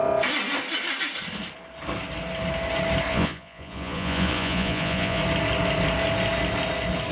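A 1991 Chevrolet Camaro's carbureted engine running steadily, broken by a short dip a little before halfway. A short steady tone sounds at the very start.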